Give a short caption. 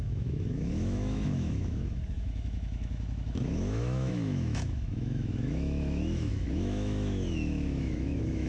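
KTM 950 Super Enduro R's V-twin engine pulling hard on a dirt trail, its revs rising and falling with throttle and gear changes.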